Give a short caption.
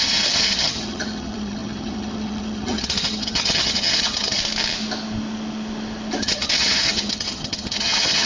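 Electric arc welding on an oil pan.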